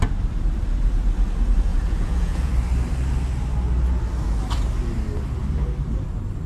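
Street traffic noise: a steady low rumble with an even hiss. A single sharp click is heard about four and a half seconds in.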